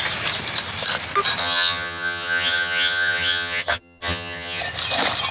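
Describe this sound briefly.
Snakehead fish scales being scraped off against a curved, floor-mounted iron blade: a run of short scraping clicks.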